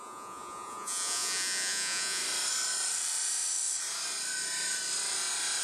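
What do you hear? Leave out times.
Abrasive grinding wheel shaping a steel knife blank, a steady grinding hiss that cuts out briefly a few times.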